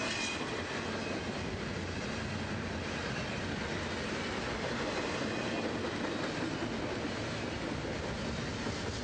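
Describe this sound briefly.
Double-stack intermodal freight train's well cars rolling past: a steady, loud noise of steel wheels running on the rails.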